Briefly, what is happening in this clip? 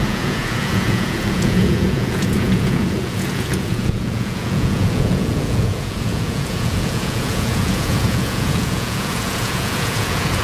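Heavy rain falling steadily in a summer thunderstorm.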